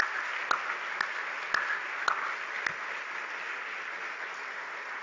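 Audience applauding, with loud, sharp claps about two a second from one man clapping close to the podium microphones; his claps stop about three seconds in while the audience applause goes on.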